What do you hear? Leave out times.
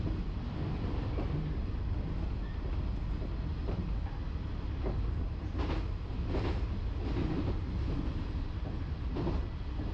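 JNR 113 series electric multiple unit running at speed, heard from inside the cab end: a steady low rumble of wheels and running gear.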